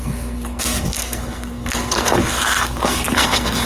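Eating at the table: chewing and small crunchy mouth sounds, with paper wrappers crinkling and a cardboard chicken fries box being handled, busier in the second half.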